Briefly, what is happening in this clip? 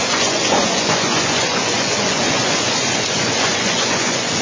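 Hail falling steadily on a paved street, a dense, even patter and hiss with no let-up.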